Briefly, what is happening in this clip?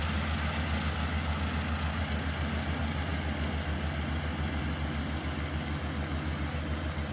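Kubota SR40 mini combine harvester's diesel engine and machinery running steadily while it harvests rice, growing gradually fainter as the machine moves away.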